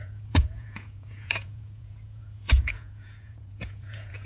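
A pickaxe striking hard, stony soil: two heavy blows about two seconds apart, with a few light ticks between them.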